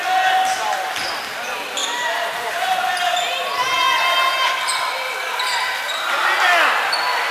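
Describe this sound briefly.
Basketball bounced on a hardwood gym floor during play, with overlapping voices of players and spectators in the large gymnasium.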